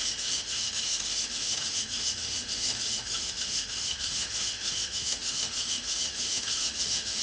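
Wire whisk stirring thickening custard in a stainless steel saucepan: a steady run of quick, even scraping strokes of the wires against the pan. The custard is kept moving so it doesn't burn as it thickens.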